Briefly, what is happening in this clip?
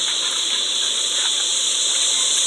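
Steady, high-pitched drone of an evening insect chorus, with a few faint short chirps over it.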